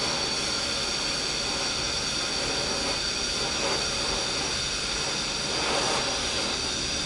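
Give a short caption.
Gas brazing torch flame hissing steadily against a copper refrigeration pipe joint, with dry nitrogen purging through the tube to keep scale from forming inside.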